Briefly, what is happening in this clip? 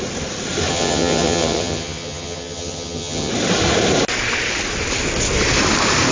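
Small sea waves breaking and washing over a pebble beach, with wind buffeting the microphone.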